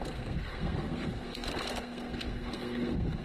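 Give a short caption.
Mountain bike riding over a rough dirt trail: tyre crunch and continual rattling of the bike and handlebar-mounted camera, with wind on the microphone.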